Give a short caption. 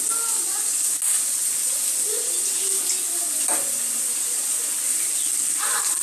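Sausages sizzling in hot cooking oil in a frying pan.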